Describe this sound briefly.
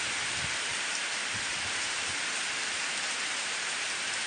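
Heavy hurricane rain falling in a steady, even hiss.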